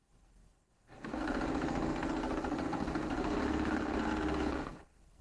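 Electric domestic sewing machine running at a steady speed, stitching along a seam through quilted fabric. It starts about a second in, runs for nearly four seconds and stops abruptly.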